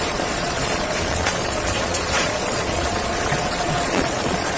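Chicken in a thin sauce simmering in a wok: a steady bubbling hiss with a few sharp pops, the loudest about four seconds in.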